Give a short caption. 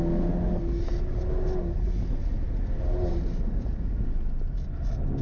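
Ford Focus ST's turbocharged four-cylinder engine, heard from inside the cabin, pulling hard and easing off in turn during an autocross run, with road and tyre noise underneath.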